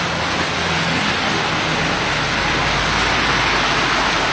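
Steady rushing noise, even throughout, with a faint low hum in the first half.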